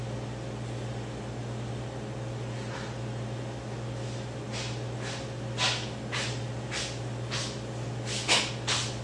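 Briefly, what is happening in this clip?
Steady low hum of a running fan or kitchen appliance.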